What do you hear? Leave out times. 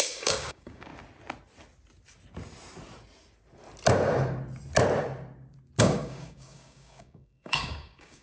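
Carpet stair-runner installation.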